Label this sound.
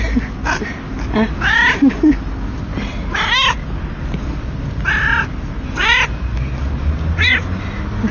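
cat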